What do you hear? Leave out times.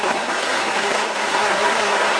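Spec Miata race car's four-cylinder engine running hard under racing load, heard from inside the cabin. The engine note rises and falls steadily.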